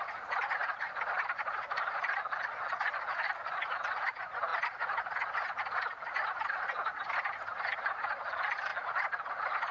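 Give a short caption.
Breeding chorus of many male wood frogs calling at once, their short, duck-like clucking calls overlapping into a steady chorus with no break. This is the early-spring mating chorus of males calling for females.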